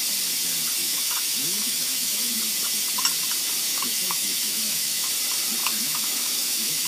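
Steady faint hiss with a few light, scattered metallic clicks as a small steel lock nut is spun by hand onto a threaded rod.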